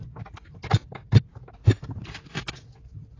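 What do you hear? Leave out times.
Irregular clicks, taps and knocks of a screwdriver and hands working on the plastic casing of an electric fan heater, unscrewing and handling it, with small clusters of quick clicks.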